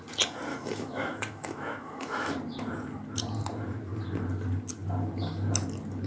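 Close-miked eating sounds of a chocolate-coated Magnum ice cream bar being bitten and chewed: the thin chocolate shell cracks in small, irregular snaps, with wet mouth sounds in between.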